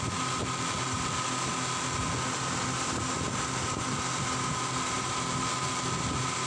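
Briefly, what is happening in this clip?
Passenger speedboat's engines running steadily at cruising speed: a constant drone with a steady high whine, over a rush of wind and water past the boat.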